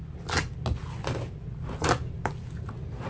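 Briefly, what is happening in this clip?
A large batch of thick grey slime with sand mixed in being kneaded, folded and pulled by hand in a bowl.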